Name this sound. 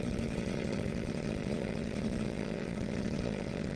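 brush cutter engine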